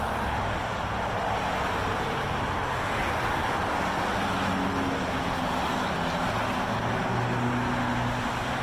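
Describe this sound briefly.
Steady noise of heavy multi-lane freeway traffic: tyre and engine sound from many cars passing below in both directions.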